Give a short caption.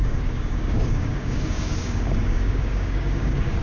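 A road vehicle driving.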